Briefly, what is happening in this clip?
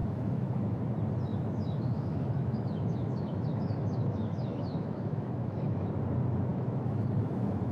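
Steady low outdoor rumble.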